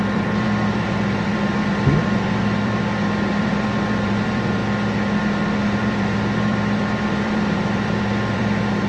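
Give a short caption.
1998 GMC Safari van's 4.3-litre V6 running at a steady, unchanging speed, loud and even.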